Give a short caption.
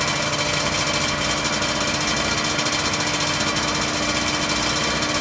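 Honda NSR500's 500 cc two-stroke V4 racing engine idling steadily, its pitch holding level with no revving.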